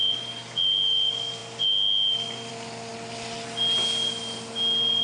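Smoke alarm beeping in a steady high tone, long beeps about once a second: three, a pause of about a second, then two more. It has been set off by smoke from venison searing in a pan.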